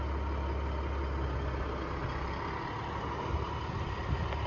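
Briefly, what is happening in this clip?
Peterbilt semi truck's diesel engine running as it pulls a grain hopper trailer past and away on gravel.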